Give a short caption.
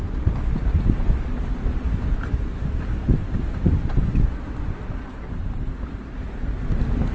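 Strong wind of about 30 knots and breaking waves around a 36-foot sailboat in a rough sea, heard from just inside the cabin. It is a steady low rush with irregular surges.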